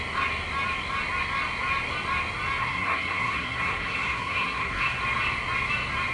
features threatened frog species, the pine barrens tree frog, and the short call of a barred owl
Port Norris, NJ, USA, 29 April 2017, 21:15